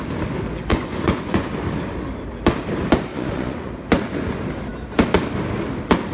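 Fireworks display: aerial shells bursting overhead in a string of about a dozen sharp bangs at irregular intervals, over a steady background noise.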